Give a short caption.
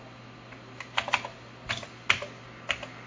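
Commodore 64 keyboard being typed on: irregular key clacks in short runs.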